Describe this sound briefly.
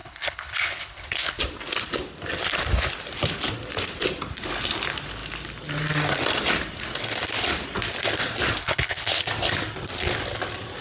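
Hands squeezing and kneading clear slime packed with beads, sequins and kinetic sand, giving a steady run of irregular crackles and clicks.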